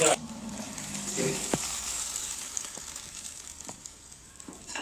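A tadka sizzling in ghee and mustard oil in an iron kadhai as a metal spatula stirs it. The loud sizzle cuts off abruptly well under a second in, leaving a faint sizzle and a few light clicks and scrapes of the spatula as the tempering is scraped out onto the saag.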